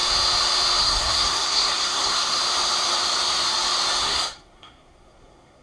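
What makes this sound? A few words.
drill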